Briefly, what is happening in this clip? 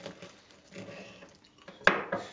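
Metal cutlery clinking and scraping against a wooden board while cutting Nutella-covered waffles, with soft eating sounds between.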